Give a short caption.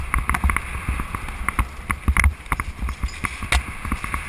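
Mountain bike rattling and clattering down a rough dirt trail at speed, with frequent sharp knocks as it hits bumps and roots, over a rumble of wind buffeting the microphone.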